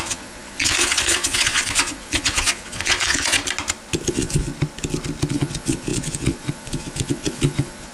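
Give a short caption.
Typing on two keyboards in turn. First comes a Keychron K1 with low-profile switches, sharp and bright clacking.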